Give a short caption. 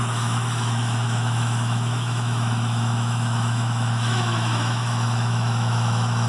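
Tigercat 720E wheeled feller buncher's diesel engine running steadily as the machine drives through the cut pine.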